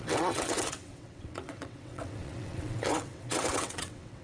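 Pneumatic impact wrench hammering on the transmission oil pan bolts of a Toyota Land Cruiser, in short bursts of rapid rattling: one of about half a second at the start, then two shorter bursts about three seconds in, with a few light metallic clicks between.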